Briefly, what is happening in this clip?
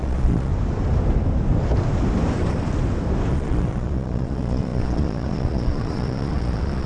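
Loud rushing of a whitewater rapid as a kayak runs down through it, with white water churning and splashing around the bow.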